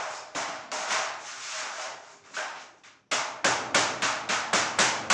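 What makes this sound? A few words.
hammer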